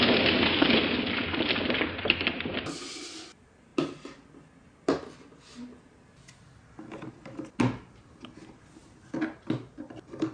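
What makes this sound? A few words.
marbles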